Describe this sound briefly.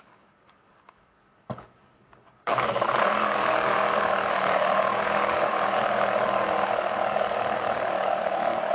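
Makita JR144DRF 14.4 V cordless reciprocating saw with a Z-saw wood-cutting blade sawing through a 2x4 board clamped in a vise.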